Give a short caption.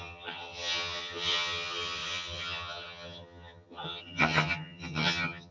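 A metal karai of just-heated water handled on a wood-fired clay stove.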